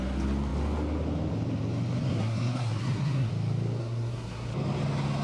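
Car engines passing close by, a loud low drone that rises in pitch midway, with an abrupt change in the sound about four and a half seconds in.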